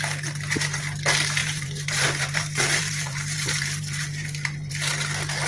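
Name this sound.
aluminium foil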